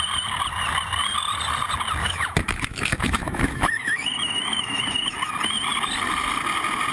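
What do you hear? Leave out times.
Electric motor and gear drivetrain of an Axial AX10 RC rock crawler whining, the pitch rising and falling with the throttle. Knocks, rattle and scraping come through a camera on its frame as it crawls over rocks and dry leaves.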